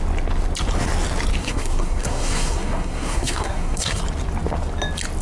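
A person chewing a mouthful of ice-cold watermelon, with many short mouth clicks and smacks.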